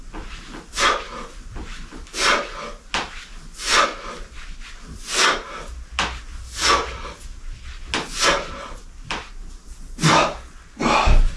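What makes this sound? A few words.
breathing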